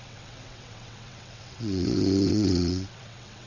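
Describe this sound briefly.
A man snoring in deep sleep.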